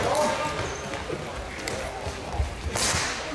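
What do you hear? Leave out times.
Floorball play in a sports hall: players call out to each other without clear words, with sharp knocks of plastic sticks and the ball on the hard floor.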